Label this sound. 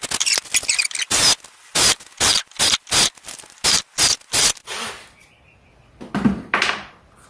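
cordless drill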